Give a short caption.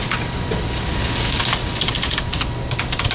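Typing on a computer keyboard: a few keystrokes.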